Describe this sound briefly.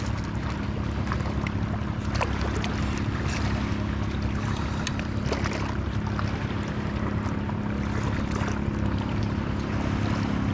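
Steady wind and water noise on an action-camera microphone, with a low steady hum underneath. A few faint clicks and drips come as a freshly caught fish is handled on the line.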